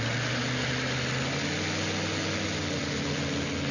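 Ultralight aircraft's propeller engine running at taxiing power, a steady note that swells slightly in pitch midway.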